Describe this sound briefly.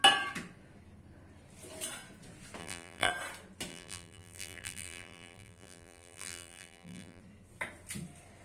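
Stainless steel cups, saucers and plates clinking and clattering as they are picked up and set down one after another, many separate clinks at an uneven pace, some ringing briefly.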